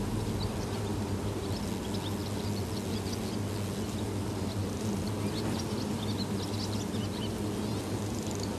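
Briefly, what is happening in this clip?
Honeybees at the hive entrance humming steadily and faintly.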